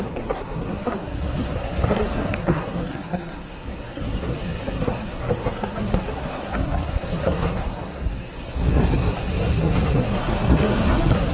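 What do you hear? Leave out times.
Mountain bike being ridden over a rough dirt forest trail, heard from a chest-mounted GoPro: a continuous rumble of tyres and rattling frame and parts, with many small knocks and wind on the microphone.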